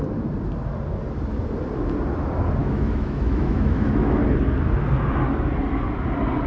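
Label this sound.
aircraft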